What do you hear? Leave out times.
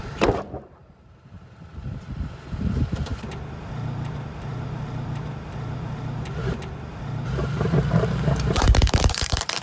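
A car tyre slowly rolling over objects and crushing them, one after another. Loud bursts of crunching and crackling, the first from bags of puffed snacks, with sharp cracks in between, over the steady low hum of the idling car.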